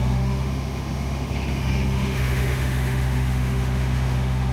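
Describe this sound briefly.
Diesel tractor engines idling close by: a steady low drone whose note shifts a few times.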